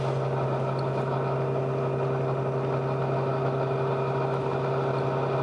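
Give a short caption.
Volvo B9TL bus's nine-litre six-cylinder diesel heard from inside the bus, running with a steady low drone.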